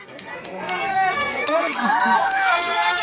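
Several children's voices shouting and cheering at once, overlapping, getting louder about a second in.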